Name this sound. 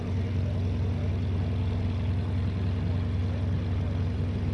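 propeller aircraft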